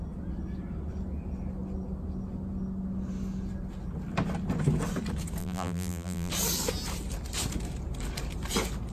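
A dog's breathing over a steady low hum, with a few short sharp clicks and scuffs from about four seconds in.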